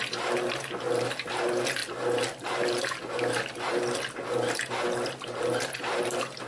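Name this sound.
washing machine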